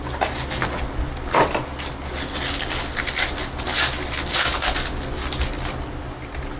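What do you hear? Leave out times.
Foil trading-card pack wrapper being torn open and crinkled by hand, after a few sharp clicks.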